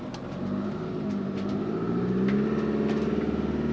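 Motorhome engine accelerating on the road, getting louder and rising slightly in pitch from about half a second in, then holding steady.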